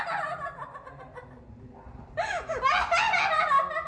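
A woman laughing loudly in high-pitched, wordless shrieks. One bout fades over the first second, and a second bout breaks out about two and a half seconds in.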